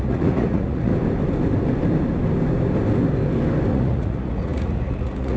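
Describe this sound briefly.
Electric commuter train running, heard from inside at the front of the train.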